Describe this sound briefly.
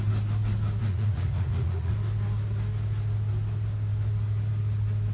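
Diesel rack-railway locomotive working hard uphill, its engine giving a loud, steady low drone.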